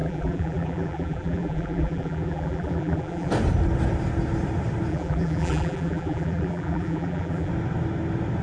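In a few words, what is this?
metro train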